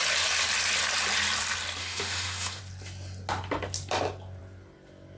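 Water poured onto mung beans in a plastic colander, filling it to soak the beans; the splashing pour tapers off about two and a half seconds in. Two sharp knocks follow a little later.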